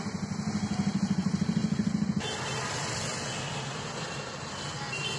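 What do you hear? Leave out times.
Engine and road noise heard from inside a moving cab in busy city traffic.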